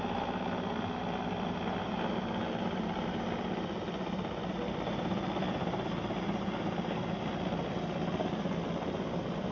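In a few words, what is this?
engine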